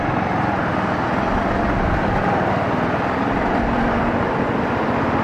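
Steady running of a motorcycle engine at low speed in slow city traffic, with the hum of surrounding vehicles, heard from the bike.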